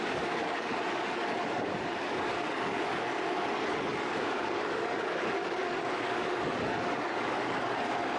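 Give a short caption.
Car wash blower dryers on the overhead gantry running at full blast, a loud, steady rush of air with a constant whine.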